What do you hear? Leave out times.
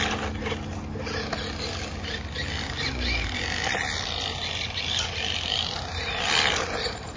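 Traxxas LaTrax Rally 1/18-scale electric RC car driving laps on pavement.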